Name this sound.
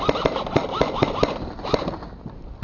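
airsoft gun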